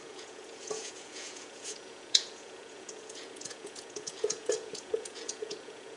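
Silicone spatula scraping a thick, creamy broccoli-and-cheese mixture out of a stainless steel mixing bowl into a glass baking dish. Soft scrapes and squishes with light clinks, one sharp clink about two seconds in and a run of small clicks a little later.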